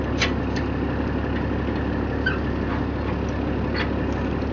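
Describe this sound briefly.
Semi truck's diesel engine idling steadily, with chains clinking and clanking in scattered bursts as a dozer blade is chained down to a lowboy trailer.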